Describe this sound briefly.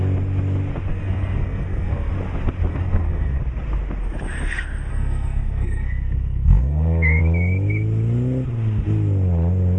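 Lada 2107's four-cylinder engine through a 50 mm sport exhaust with a stainless tip, running with a steady low drone.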